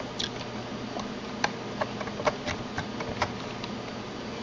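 Computer keyboard keys being typed, a dozen or so irregular clicks, over a steady hiss.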